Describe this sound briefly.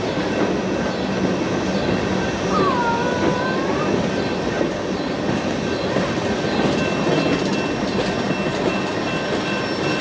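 A BNSF freight train's cars rolling past, a loud, steady rumble of steel wheels clattering over the rails.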